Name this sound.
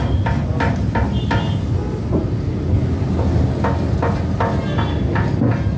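tool tapping metal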